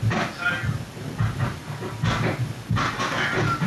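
A low, quiet voice murmuring, the words unclear, with a few short breath-like noises.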